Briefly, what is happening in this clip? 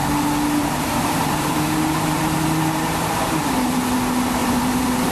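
BMW N52B30A 3.0-litre straight-six with an aftermarket exhaust pulling hard under acceleration.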